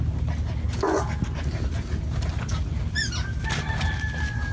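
German Shepherd puppies: one short, sharp yelp about a second in, then a long, thin whine from about three seconds in that slowly falls in pitch.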